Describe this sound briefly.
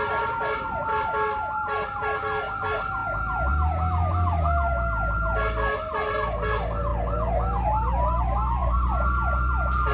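Emergency sirens sounding together on a fire-response vehicle.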